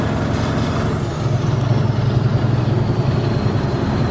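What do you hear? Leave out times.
Scania V8 truck engine running under way, heard from inside the cab: a deep, steady drone whose pitch and loudness step up and down a few times as the truck drives on.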